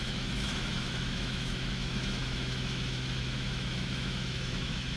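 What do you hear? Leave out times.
Light high-wing propeller plane's engine and propeller running steadily, heard from inside the cabin through the takeoff roll and into the climb.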